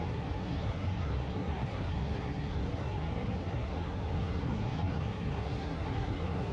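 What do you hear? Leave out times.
Electric commuter train pulling away, its IGBT-VVVF inverter and traction motors whining and rising in pitch over the rumble of the cars; the car number marks it as an ex-JR 205-5000 series.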